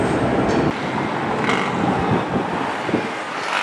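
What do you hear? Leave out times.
Steady outdoor noise of engines and machinery.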